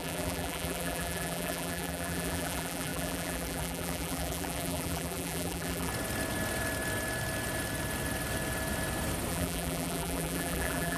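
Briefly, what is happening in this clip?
Helicopter heard from inside the cabin on the approach to land.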